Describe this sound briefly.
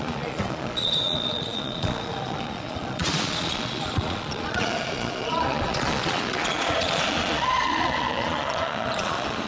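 Indoor volleyball play echoing in a large sports hall: the ball being struck a few times, short high squeaks of sneakers on the court floor, and players' voices calling out.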